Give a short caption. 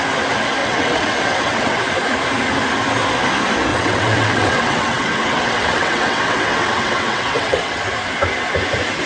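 Handheld electric heat gun (Bosch) blowing steadily with a faint motor whine, heating the face of a cricket bat. A metal scraper scrapes lightly and intermittently over the wood, lifting the old mesh tape.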